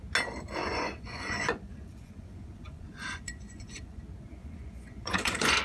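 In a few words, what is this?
metal parts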